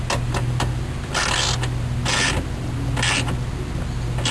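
Socket ratchet wrench tightening a nut on the window regulator inside a car door: a few single clicks, then four short ratcheting rasps about a second apart.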